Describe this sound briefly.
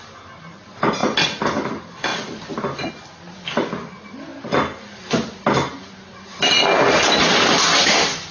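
Plates and cutlery clinking and knocking as a gull walks and pecks among dishes on a kitchen counter: a series of separate sharp knocks.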